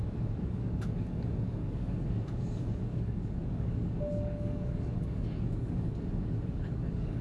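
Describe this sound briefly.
Steady cabin noise of an Airbus A330-343 climbing after takeoff, heard from a window seat over the wing: the Rolls-Royce Trent 700 engines and the airflow make a deep, even rumble.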